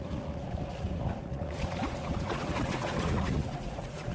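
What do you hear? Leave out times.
Wind buffeting the microphone and water rushing along a boat's hull while a tuna is hauled alongside, over a steady hum.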